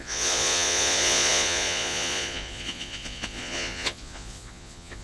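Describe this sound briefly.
A drag on a vape mod.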